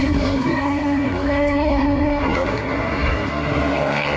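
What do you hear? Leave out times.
Moki 30cc engine of a 2-metre RC Chipmunk model plane running at a steady throttle, its propeller drone holding one pitch, with irregular low thumps underneath.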